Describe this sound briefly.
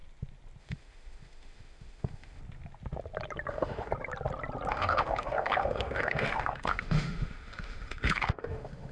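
Muffled underwater sloshing and gurgling heard through a submerged action camera, with short swishes and knocks.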